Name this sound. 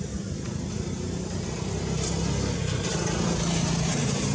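vehicle engine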